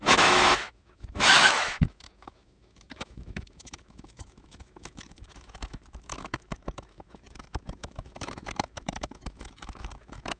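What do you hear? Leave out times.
Scrapes, clicks and knocks of hand work on a chipboard bell wheel and its slotted steel channel frame.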